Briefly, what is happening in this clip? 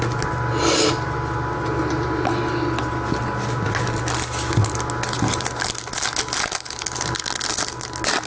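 Trading cards and card-pack wrappers being handled: scattered crinkling and rustling.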